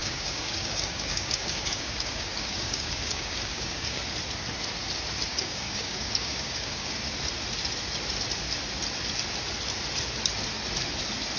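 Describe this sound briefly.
Steady rain falling on a flat roof with raised seams and on the surrounding garden trees: an even hiss with many small, close drop taps scattered through it.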